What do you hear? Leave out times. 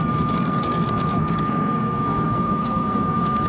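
Cabin noise of a Bombardier Challenger business jet rolling along the runway: a steady, loud engine rumble with one constant high whine running through it.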